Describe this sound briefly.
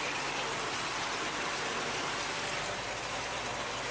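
Steady running noise of farm machinery heard from inside a vehicle cab, with a low engine hum under an even hiss, as a Niva SK-5 combine harvester works alongside and unloads grain into a trailer.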